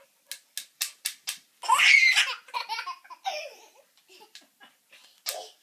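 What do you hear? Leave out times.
A toddler belly-laughing in about four loud, high-pitched bouts, with short pauses and quick clicks between them.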